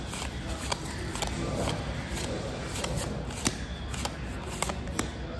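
Yu-Gi-Oh trading cards being thumbed through by hand, one card slid over another. It is a faint papery rustle with a scattering of sharp little clicks.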